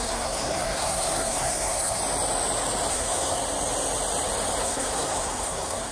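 Concrete mixer lorry unloading crushed stone: its engine and turning drum run steadily while the stone rushes down the chute onto a pile. The sound begins to fade near the end.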